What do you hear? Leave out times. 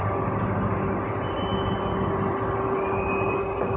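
PET preform injection molding machine running.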